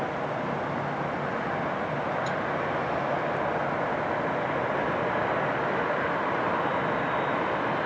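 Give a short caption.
Boeing 747 Dreamlifter's four jet engines on final approach: a steady rumble that grows gradually louder as the aircraft nears.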